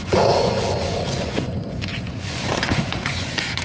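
A hardcover picture book's page being turned: a soft paper rubbing and rustle starting about a third of a second in, then a few light ticks of the page and hand against the book later on.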